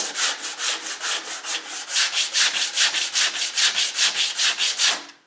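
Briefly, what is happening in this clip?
Hand sanding with 80-grit paper on a flexible sanding block over cured 3M EZ Sand flexible parts repair material on an Endura bumper.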